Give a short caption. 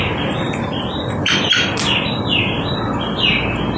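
Bird calls: a string of short high chirps.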